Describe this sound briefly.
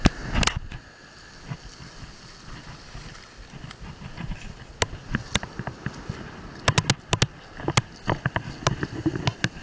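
Surf washing up over the sand.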